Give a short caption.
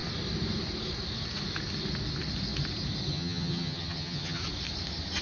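Insects trilling steadily in the background, a continuous high buzz.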